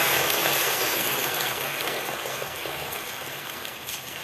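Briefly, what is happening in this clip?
Water pouring from a jug into a hot frying pan of sautéed asparagus, the pan's sizzle giving way to a watery rush that fades steadily as the pan fills.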